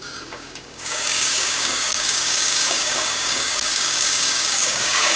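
Kitchen tap running steadily, starting about a second in, as water is run to cover lentils in a stainless steel saucepan in the sink.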